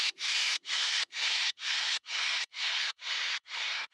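Closing bars of a Melbourne bounce dance track: only a hissing noise swell repeats, about two a second and cut off sharply each time, slowly fading out.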